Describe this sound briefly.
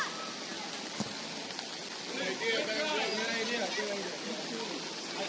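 Steady hiss of rain falling, with voices of players and spectators calling out across the field.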